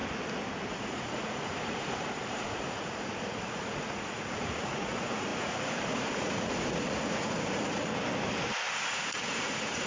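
Sea surf washing against the rocks at the foot of a cliff, a steady rushing noise, with wind on the microphone. A single sharp click near the end.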